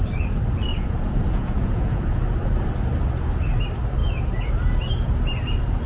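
Small birds chirping: a few short chirps just under half a second in, then a run of them in the second half, over a steady low rumble of outdoor background noise.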